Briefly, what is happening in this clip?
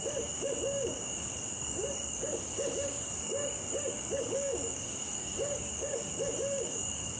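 An owl hooting in short runs of two to four notes, over a steady high-pitched chorus of night insects.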